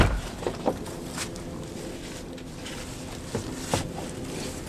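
Footsteps and small knocks around a car, then one heavy, deep thump near the end, typical of a car door being shut.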